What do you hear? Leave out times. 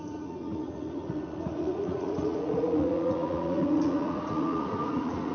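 Manchester Metrolink T68 trams in service: a traction motor whine rises in pitch as a tram pulls away.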